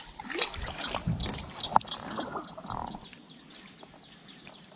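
Handling and water noise from a kayak: scattered knocks and rustling for about three seconds, then it drops quieter with faint ticking.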